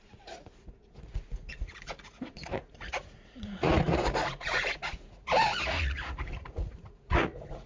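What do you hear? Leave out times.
Latex balloon being blown up by mouth.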